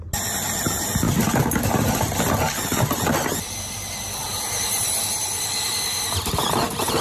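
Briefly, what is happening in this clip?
A VEX V5 robot's 600 rpm intake running: a high-pitched motor whine with rapid clattering knocks as it handles plastic rings.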